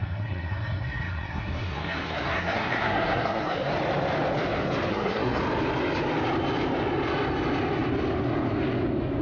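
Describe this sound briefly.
A Ryanair Boeing 737-800's twin CFM56 turbofans at take-off thrust as it rolls, lifts off and climbs away.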